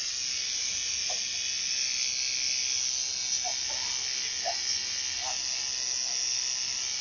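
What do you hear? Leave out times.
Electric tattoo machine buzzing steadily under a constant high hiss, with a few short faint vocal sounds now and then.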